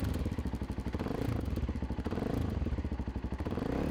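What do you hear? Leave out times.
Suzuki SB Tracker 250 motorcycle engine running through its modified aftermarket carbon-fibre-look silencer.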